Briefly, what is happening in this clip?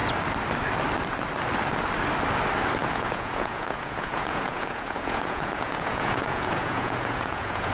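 Steady rain: an even hiss with many small, sharp taps of drops.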